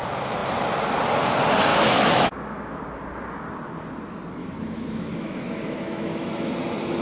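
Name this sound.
truck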